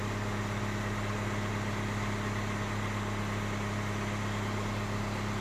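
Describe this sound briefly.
Diesel engine of a JCB backhoe loader running at a steady speed, a constant low drone with no revving.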